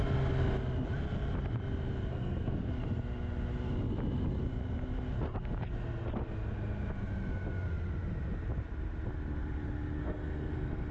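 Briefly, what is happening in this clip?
Kawasaki ZX-10R inline-four with an Austin Racing aftermarket exhaust, riding in traffic.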